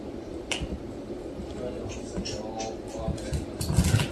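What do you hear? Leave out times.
A puppy scuffling on a mesh-fabric raised pet cot while it pounces on and mouths a rubber ball: faint scattered clicks and soft thumps of claws, paws and ball.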